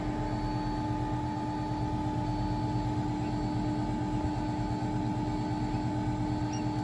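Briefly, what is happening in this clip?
Steady motor hum of an egg incubator running.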